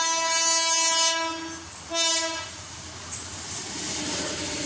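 Diesel locomotive horn sounding one long blast and then a short one about two seconds in. The passing locomotive's rumble and wheel noise on the rails follow.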